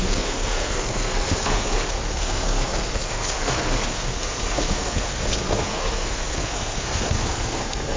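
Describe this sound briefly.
Pool water churned by a swimmer's strokes and kicks, heard through a camera underwater: a steady rushing hiss full of small crackles and pops.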